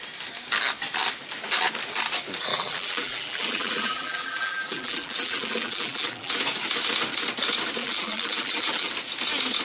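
Typewriter keys being struck: scattered keystrokes at first, then fast, continuous typing from about halfway through.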